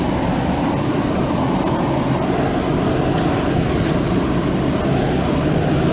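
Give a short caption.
Car driving on a gravel road, heard from inside the cabin: a steady drone of engine and tyres whose pitch rises and falls slowly as the speed changes.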